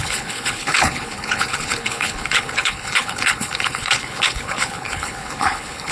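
Mother dog licking a newborn puppy during whelping: irregular clicking licks and mouth smacks, a few a second.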